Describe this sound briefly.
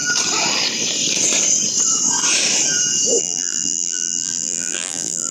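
Evening insect chorus: several steady, high-pitched trills, with a few short chirps and some brief clicks over it.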